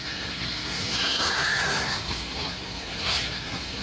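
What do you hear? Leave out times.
1/8-scale electric RC buggies racing on a dirt track, their electric motors and drivetrains whining.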